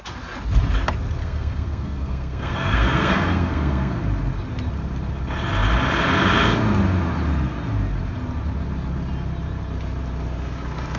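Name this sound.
diesel engine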